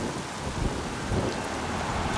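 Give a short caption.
Strong gusty wind buffeting the microphone: a loud rushing noise that swells and dips from gust to gust.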